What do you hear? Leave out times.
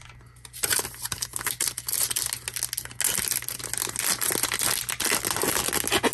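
Foil wrapper of a Panini Hoops basketball card pack crinkling and tearing.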